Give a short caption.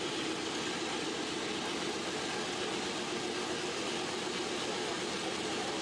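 Boeing B-17's Wright R-1820 Cyclone radial engines running at idle, a loud, steady drone that stays even throughout.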